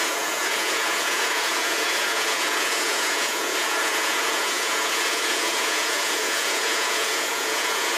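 Handheld gas torch burning with a steady hiss, its flame heating a copper pipe joint for soldering.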